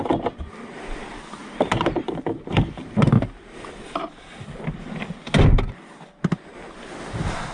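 Handling noises inside a car: a string of clicks and knocks from plastic trim and a handheld work lamp, with rustling between them and one heavier thump about five seconds in.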